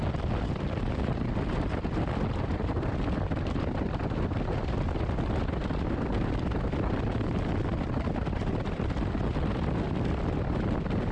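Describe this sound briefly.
Steady wind noise rushing over the microphone, mixed with the drone of a Can-Am Ryker Rally's Rotax 900 ACE three-cylinder engine cruising at about 70 mph.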